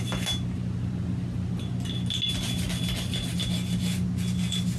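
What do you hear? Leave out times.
A small cleaning brush scrubbing the grooves of a semi-automatic pistol's metal slide.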